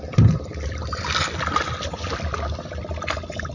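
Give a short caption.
Water splashing and sloshing as a handline-hooked diamond trevally is scooped into a landing net at the surface, with a few sharp knocks.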